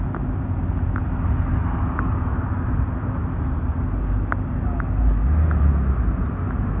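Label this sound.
car engine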